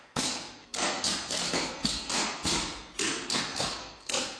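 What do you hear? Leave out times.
Clogging shoe taps striking a hardwood floor in fast, rhythmic runs of clicks with brief pauses: a burton (scuff, pop, step) combined with basic steps, alternating feet.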